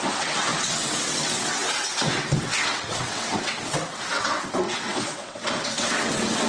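A large cardboard box being opened by hand: packing tape pulled off and stiff cardboard flaps scraped and folded back, with a knock about two and a half seconds in.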